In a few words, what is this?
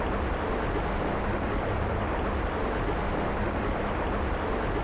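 river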